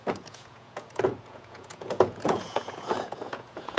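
Irregular knocks and clunks of a small outboard motor's housing and cowl as the loose motor is handled and tipped over to drain its oil, about seven in all.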